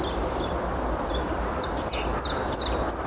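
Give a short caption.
Small songbirds singing.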